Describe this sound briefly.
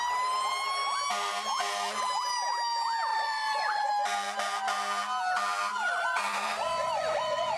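Sirens of several passing fire engines and a police car sound at once, overlapping slow rising-and-falling wails and fast yelps.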